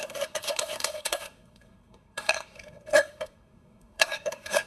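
Wire whisk clinking and scraping against the sides and bottom of a metal saucepan as thick corn pudding batter is stirred. It goes in quick runs of strokes, each with a faint metallic ring from the pot, broken by a pause in the middle and picking up again near the end.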